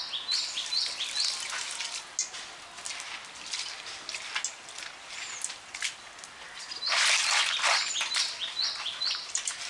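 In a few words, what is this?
vegetable washing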